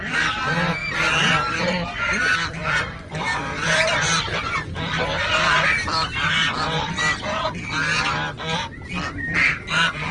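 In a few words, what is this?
goose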